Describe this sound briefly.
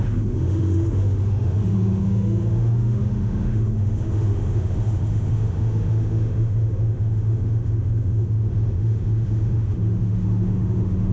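Daihatsu Charade GTti's 993cc turbocharged three-cylinder engine under hard acceleration, heard from inside the race car's cabin.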